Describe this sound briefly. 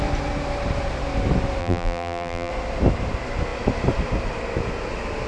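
Tokyu 8500 series electric train heard from inside the car: the traction motors whine in several tones that fall slowly in pitch as the train slows, over a steady running rumble, with a few short knocks from the wheels on the rails.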